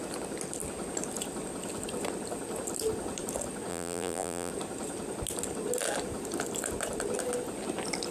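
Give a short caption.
Brittle brown chunks crushed and crumbled by hand against a hard surface, with many small sharp crackles and snaps.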